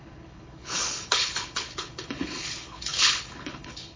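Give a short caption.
Clinks and knocks of a stainless steel tumbler and its plastic lid and straw being handled and set down on a table.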